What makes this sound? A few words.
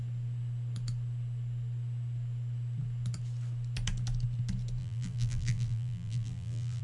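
computer keyboard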